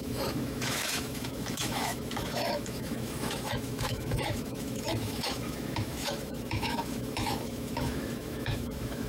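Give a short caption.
Small metal palette knife tapping and scraping on a stretched canvas while spreading the white base paint.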